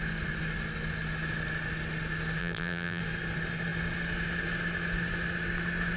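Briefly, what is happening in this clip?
Snowmobile engine running steadily at speed.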